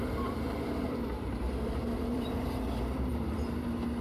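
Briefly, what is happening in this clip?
Heavy earthmoving machinery's diesel engine running continuously, its pitch wavering a little as the revs change.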